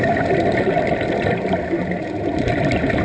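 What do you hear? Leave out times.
Underwater scuba breathing through a regulator.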